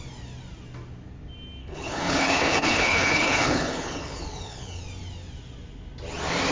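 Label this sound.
air blower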